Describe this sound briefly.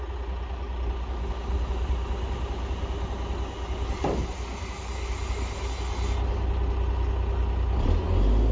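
Heavy diesel earthmoving machinery at work: a big diesel engine running under load, its revs rising and falling several times.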